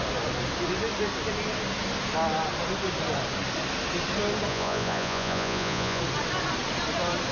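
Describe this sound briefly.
Steady rush of water falling down Dubai Mall's multi-storey indoor waterfall, with crowd voices chattering around it.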